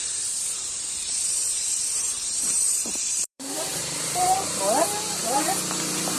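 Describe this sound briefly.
A steady, high insect drone.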